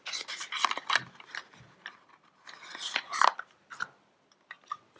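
Small cardboard box being opened by hand: flaps scraping and rustling, with clicks as the plastic sensor pieces are pulled out. It is busiest in the first half and again around three seconds in, then falls to a few light ticks.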